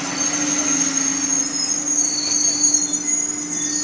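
AMT bilevel commuter train coaches rolling slowly past while braking to a stop at the station, with several high-pitched wheel squeals that grow stronger toward the end over a steady low hum.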